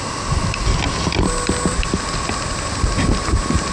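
Horse's hooves knocking on a horse float's ramp as it steps down out of the trailer: a run of irregular knocks, the loudest about one and a half seconds in with a brief ring after it, then softer thuds as the hooves reach the grass.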